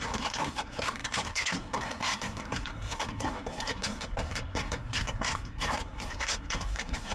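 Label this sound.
stir stick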